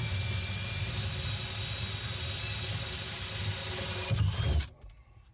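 Cordless drill running steadily, boring a hole, with a thin whine; a couple of loud knocks a little after four seconds in as it stops.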